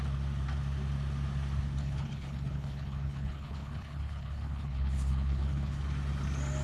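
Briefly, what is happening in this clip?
Dump truck's diesel engine running steadily while its tipper bed is raised to dump a load of soil.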